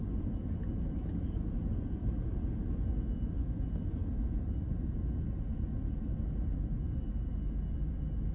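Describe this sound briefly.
Airbus A320 jet engines at takeoff power, heard from inside the cabin during the takeoff run and climb-out. A steady loud roar with a faint constant whine above it.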